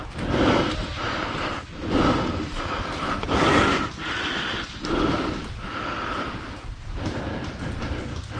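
A person moving on foot in a ghillie suit: footsteps on soft ground and rustling of the suit and foliage, mixed with breathing, in uneven bursts every half second to a second, the loudest about three and a half seconds in.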